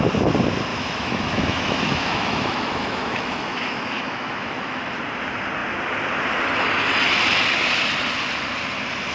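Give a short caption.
Road traffic passing on wet pavement: a steady hiss of tyres.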